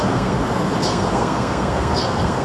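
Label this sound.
sparrow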